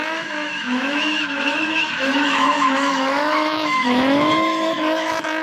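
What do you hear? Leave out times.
A car drifting or doing donuts: the engine is held at high revs, its pitch dropping and climbing again over and over, with tires squealing against the pavement.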